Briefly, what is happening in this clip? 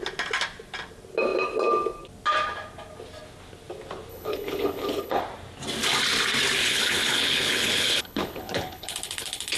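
Dishes clinking.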